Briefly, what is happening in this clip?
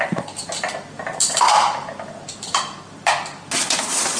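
Short squawks and calls from pet parrots, mixed with scattered knocks and clatter.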